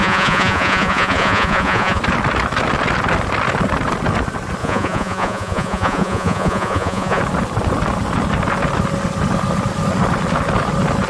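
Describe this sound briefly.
Small motorboat running at speed: the engine drones under wind buffeting the microphone and water rushing past the hull.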